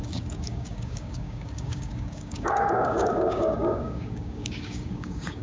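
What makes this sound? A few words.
dog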